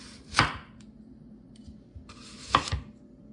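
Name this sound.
knife chopping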